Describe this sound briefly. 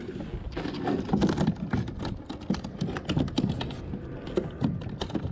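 Irregular clicks, knocks and rubbing of gear being handled close to the microphone aboard a plastic fishing kayak.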